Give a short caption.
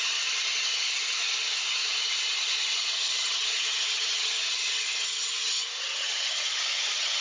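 A few handling knocks and clicks.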